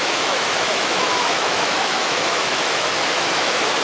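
Small waterfall cascading over rocks into a shallow pool: a steady rush of falling water.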